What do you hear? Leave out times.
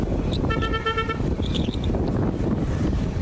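Wind buffeting the microphone on a moving motorcycle or scooter, a steady loud rush.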